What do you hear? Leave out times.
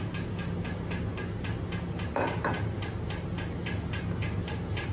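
Steady low machine hum.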